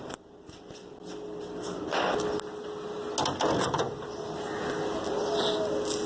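A few sharp knocks and clicks, a door and a metal grille gate with a slide bolt being opened, the loudest a cluster about three and a half seconds in, over a faint steady hum.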